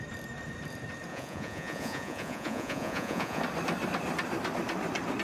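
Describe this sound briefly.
Narrow-gauge steam train passing close by, its locomotive and coaches clattering along the track with a rapid run of clicks.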